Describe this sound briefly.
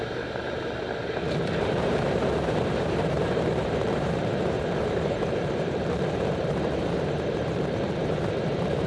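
Douglas DC-7's four Wright R-3350 radial piston engines and propellers droning steadily, heard from inside the cockpit.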